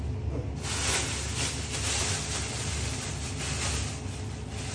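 Thin plastic bag crinkling and rustling in uneven bursts as food is handled in it, over a steady low hum.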